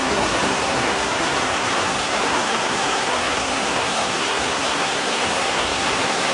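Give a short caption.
Muddy floodwater of the Reque River spilling over a river intake weir and churning white below it: a steady, loud rush of falling water from a river in summer flood.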